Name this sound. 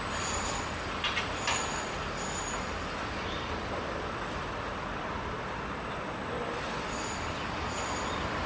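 jet engine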